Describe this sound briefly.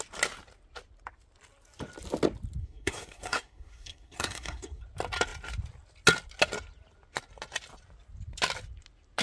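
Steel shovel digging into rocky soil and tossing dirt and stones into a metal wheelbarrow.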